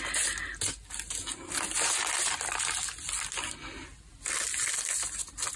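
Tissue paper being handled: faint rustling and crinkling, with a short pause a little after the middle.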